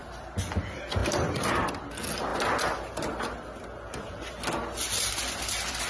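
Aluminium foil crinkling in a run of irregular rustling bursts as it is handled and pressed over disposable aluminium trays.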